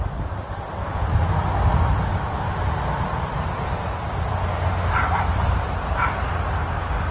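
Outdoor night ambience: a steady low rumble, with a few short distant animal calls, two in quick succession about four and a half seconds in and another a second later.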